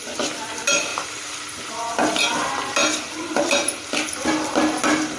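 A steel spoon stirring chopped onions and curry leaves as they fry in oil in a metal pot, over a steady sizzle. The spoon scrapes and clinks against the pot several times at irregular intervals.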